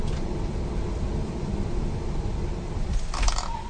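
Steady low road and tyre rumble inside the cabin of a moving Tesla Model 3 Performance.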